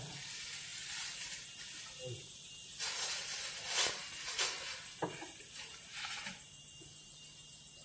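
Dry leaf thatch rustling in several bursts, the longest a little over a second, as a thatch panel is handled and fitted onto bamboo rafters, over a steady thin high-pitched whine.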